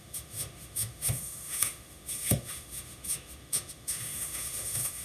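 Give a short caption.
Wooden spoon stirring and mashing wet snow ice cream in a stainless steel bowl: irregular knocks and scrapes of the spoon against the metal, a few of them sharp and loud.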